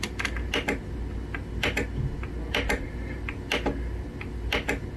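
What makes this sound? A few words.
rotary encoder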